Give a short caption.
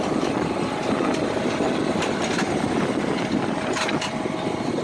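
Tractor engine running steadily under load as it pulls a disc ridging implement through stony soil, with a steady whine in the engine noise and scattered clicks and knocks from the implement working the ground.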